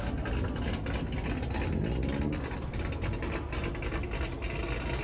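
A car engine idling steadily at a constant level.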